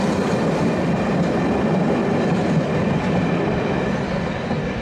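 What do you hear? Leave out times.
Bulleid Light Pacific steam locomotive No. 34028 and its train of coaches running past.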